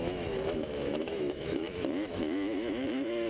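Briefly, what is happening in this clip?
1985 Honda CR500's big single-cylinder two-stroke engine revving hard under racing load, its pitch climbing and dropping again and again as the throttle opens and closes and it shifts gears. Heard close up from a camera on the bike, with rough wind noise.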